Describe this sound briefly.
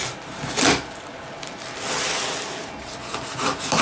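A large knife slicing and sawing through packing tape and cardboard on a box: irregular scraping and tearing with a few sharp knocks.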